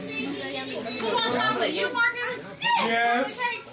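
Young children's voices chattering, the words unclear, with one louder voice about three seconds in.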